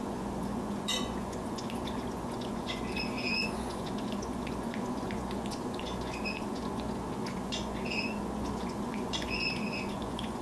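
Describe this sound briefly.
A cat licking canned pumpkin off a metal spoon: scattered soft clicks and small ticks, some with a faint brief ring, over a steady low hum.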